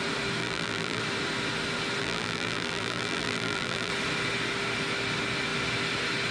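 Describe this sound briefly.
Pet grooming blower dryer running steadily, a loud rush of air over a constant motor tone.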